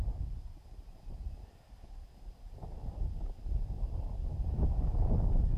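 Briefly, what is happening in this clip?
Wind gusting on the microphone, an unsteady low rumble that swells and fades.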